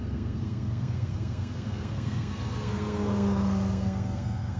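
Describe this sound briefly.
Ultimate AMR 60 radio-control aerobatic biplane making a low, close flyby.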